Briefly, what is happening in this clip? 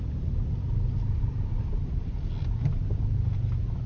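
A car driving, heard from inside the cabin: a steady low engine and road rumble.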